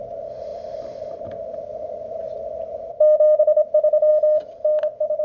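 HF transceiver receiving on the 20 m CW band through its speaker: narrow-filtered band hiss as the dial is tuned, then, about three seconds in, a loud Morse code signal keyed as a steady tone in short and long beeps.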